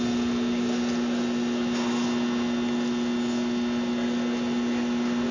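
Steady electrical mains hum: two held low tones over a faint hiss, unchanging throughout.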